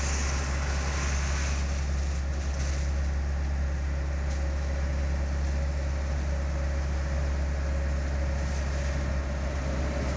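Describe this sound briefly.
Engine and road noise heard inside the cab of a large vehicle cruising at highway speed: a steady low drone with a faint steady whine over it.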